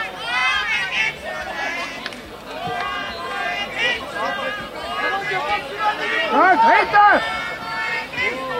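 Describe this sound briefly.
Voices of players, bench and spectators shouting during a minifootball match.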